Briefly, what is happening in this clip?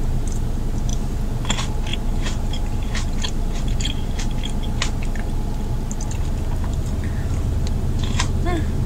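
A person chewing and biting into green grapes, with many small crisp clicks from the mouth. A steady low hum runs underneath.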